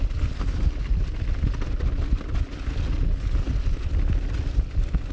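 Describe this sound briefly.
A mountain bike descending fast over a leaf-strewn dirt trail: tyres crunching through dry leaves, the frame and drivetrain rattling over bumps, and wind buffeting the camera microphone.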